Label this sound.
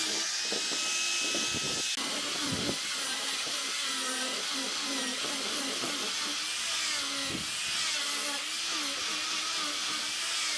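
angle grinder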